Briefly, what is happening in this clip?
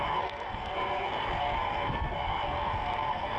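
Wind buffeting the microphone of a camera on a moving Brompton folding bike, over the bike's steady rolling hum of tyres and drivetrain on asphalt.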